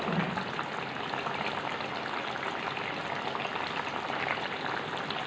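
Chicken pieces in a tomato-and-curd gravy simmering in a wok, a steady soft bubbling and crackle.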